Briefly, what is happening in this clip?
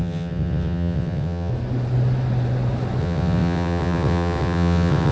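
Outboard motor on a small flats boat running steadily at close range as the boat passes and swings through a U-turn.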